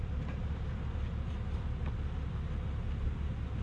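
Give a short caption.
Highway traffic going by.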